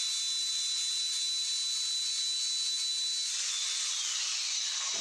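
Angle grinder with a flap disc running and grinding a piece of high-temperature plastic: a steady high whine over a harsh rasp. About four seconds in the whine begins to drop, and the grinder stops shortly before the end.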